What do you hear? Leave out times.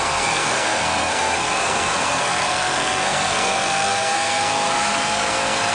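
Supercharged Mercedes E63 AMG M156 6.2-litre V8 on a chassis dyno.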